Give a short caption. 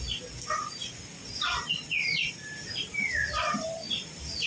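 Birds chirping, faint: many short chirps and quick falling notes overlapping throughout, a few louder downslurred calls standing out.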